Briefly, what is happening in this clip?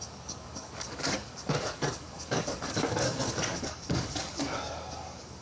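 Pine lumber knocking on a concrete driveway as a wooden axe-throwing target and its stands are moved and set in place.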